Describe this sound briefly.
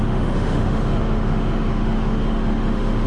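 Renault Midliner M150 truck's diesel engine idling steadily.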